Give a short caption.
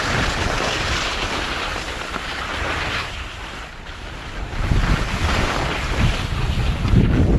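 Skis hissing and scraping over packed snow during a downhill run, with wind buffeting the microphone.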